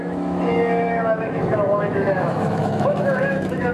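NASCAR Canadian Tire Series stock car's V8 engine running at speed around an oval track, its note holding steady, with a voice talking over it.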